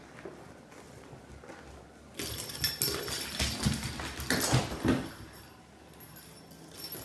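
Kittens scrambling at play: a scuffle of rustling, knocks and thumps that starts about two seconds in and lasts about three seconds.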